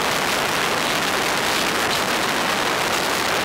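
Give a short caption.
Loud, steady rushing of wind across the microphone and water along the hull of a sailboat under sail in choppy seas.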